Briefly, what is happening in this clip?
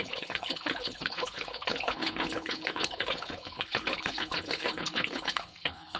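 Yogurt being beaten by hand in a steel pot with a wooden-handled churner.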